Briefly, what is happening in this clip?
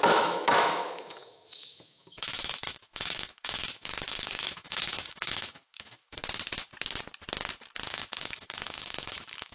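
Hammer blows on a wood chisel and on the board, knocking out the waste wood between saw kerfs to cut a notch in a pressure-treated board.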